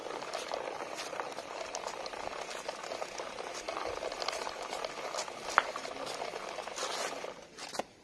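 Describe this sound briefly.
Homemade RC toy tractor driving over rough concrete: its small electric motor and hard wheels make a gritty, crackling rattle full of small clicks.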